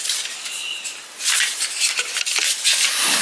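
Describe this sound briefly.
Paper rustling and crinkling, with scattered small ticks, as a greeting card is handled and taken out of its envelope.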